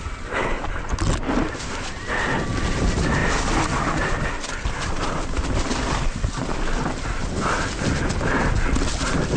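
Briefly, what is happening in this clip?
Mountain bike ridden fast down a leafy, rocky singletrack: a constant rush of tyre and wind noise, broken by frequent clatter and knocks from the bike bouncing over rocks and roots.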